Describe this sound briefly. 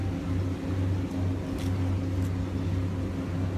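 Motor yacht's engines droning steadily with the boat under way at speed.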